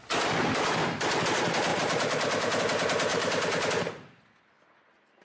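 Assault rifle fired on automatic at close range: a short burst about half a second in, then a long burst of about three seconds that cuts off suddenly.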